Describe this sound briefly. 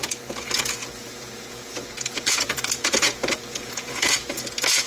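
Plastic dash trim panel being handled and pushed into place, with loose screws rattling on it: irregular clicks, taps and knocks, some sharp and loud, over a steady low hum.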